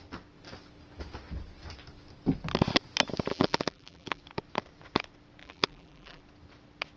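Cat eating from a bowl: a dense flurry of sharp clicks and crunches about two and a half seconds in, then single crunches at irregular intervals, about half a second apart. Softer scattered taps come before.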